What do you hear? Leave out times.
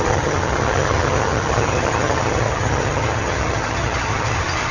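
Intermodal freight train's container cars rolling across a steel girder bridge.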